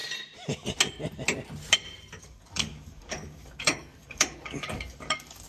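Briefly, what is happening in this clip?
Irregular metal clinks and knocks of a pipe wrench and steel pipe fittings being worked loose and handled.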